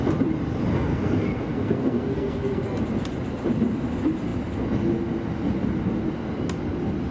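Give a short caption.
JR Sobu Line local electric train pulling into a station platform, heard from inside the front car: a steady rumble of wheels on the rails with a few sharp clicks over the rail joints.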